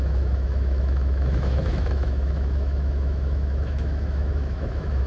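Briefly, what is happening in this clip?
Scania N94UD double-decker bus running on the road, its diesel engine making a steady low drone with tyre and road noise.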